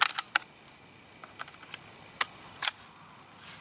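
Clicks of a Crosman 760 Pumpmaster multi-pump air rifle being worked at its receiver: a quick run of clicks at the start, a few faint ticks, then two sharp clicks about half a second apart past the halfway point.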